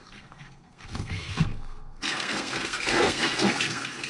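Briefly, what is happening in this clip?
Bathroom sink tap running, its water splashing over rubber gloves being rinsed by hand and into the basin.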